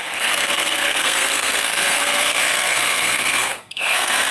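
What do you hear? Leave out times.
OSUKA OSRH-26 cordless brushless SDS rotary hammer drilling a 6 mm hole into an old, very hard concrete floor in hammer-drill mode, spinning and hammering at once; the bit goes in easily.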